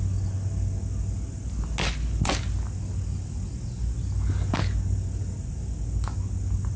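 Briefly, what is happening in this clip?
Sabre blades striking each other in sparring: sharp clacks.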